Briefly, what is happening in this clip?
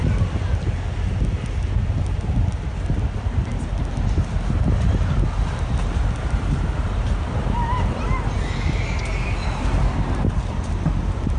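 Street ambience heard on a walk: a steady low rumble of wind and handling noise on the phone microphone, with faint voices.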